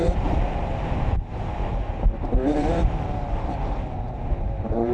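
Dirt bike engine under way, rising in pitch as it accelerates at the start, again about two and a half seconds in and near the end, over a steady rushing noise.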